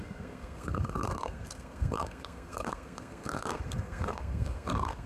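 Slate pencils being bitten and crunched between the teeth close to a microphone: a series of sharp, brittle crunches starting about a second in, about one every half to one second.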